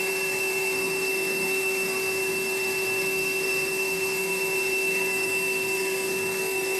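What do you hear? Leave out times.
Milwaukee M18 cordless wet-dry vacuum running steadily and loud, about 90–95 dB beside the machine, with a steady motor whine.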